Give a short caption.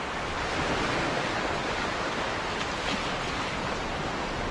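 Small waves breaking and washing up a sandy beach in a steady rush that swells and eases, with wind buffeting the microphone.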